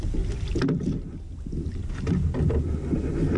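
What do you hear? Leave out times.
Knocks, handling noise and water noise at the side of a fishing kayak as a largemouth bass is landed with a net, over a low, uneven rumble. Several sharp knocks stand out.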